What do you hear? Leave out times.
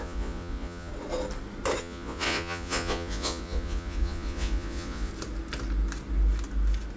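Plastic bulb-holder parts and small hand tools being handled on a tabletop: scattered clicks and light clatter.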